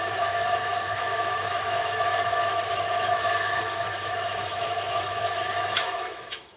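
Home-built Gingery milling machine running under power: its electric motor and V-belt pulley drive give a steady hum with a whine. It stops about six seconds in, with a couple of clicks.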